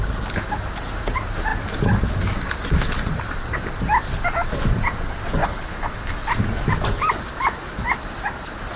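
A litter of young puppies whimpering and squeaking in short, high little cries, with scratchy clicks of paws and claws scrabbling on newspaper among them.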